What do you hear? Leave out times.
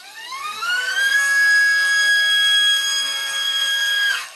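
BrotherHobby Tornado T1 2205-2500KV brushless motor driving a DYS 4040 three-blade propeller on a thrust stand.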